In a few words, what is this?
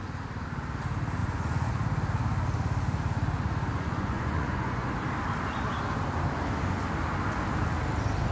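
outdoor ambience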